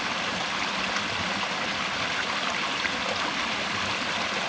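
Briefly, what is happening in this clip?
Small rocky mountain creek running and splashing over stones in a steady wash of water.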